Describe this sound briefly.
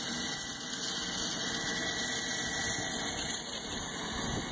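Jet aircraft engines: a loud roar with a high turbine whine, gradually fading.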